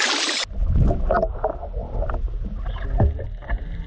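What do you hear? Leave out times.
Sounds on a small fishing boat at sea.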